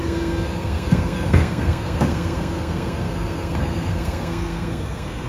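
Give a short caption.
Scania P360 rear-loader garbage truck's diesel engine running.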